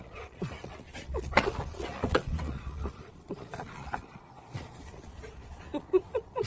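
Alaskan malamute and Siberian husky moving about with short whimpers and grunts among scuffling and small knocks, the whines clustering near the end.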